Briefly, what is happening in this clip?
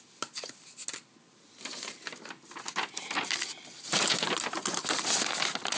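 Close handling noise: a few sharp clicks.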